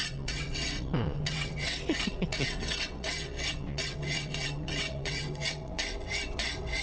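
Rhythmic rasping strokes by hand, about three a second, over a low steady drone.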